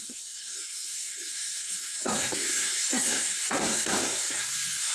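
A yellow spiced curry sizzling in a hot kadai, growing louder from about two seconds in. A spatula stirs and scrapes against the pan about six times.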